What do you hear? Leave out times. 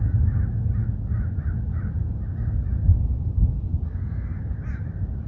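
Crow cawing.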